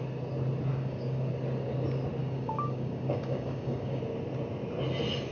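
Steady rumble of a passenger train running along the line, heard from inside the carriage, with a constant low hum under it. A few faint clicks come near the end.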